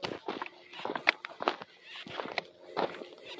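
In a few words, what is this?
footsteps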